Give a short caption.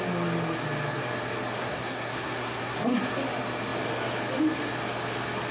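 Handheld hair dryer blowing steadily, with a few brief voice sounds over it.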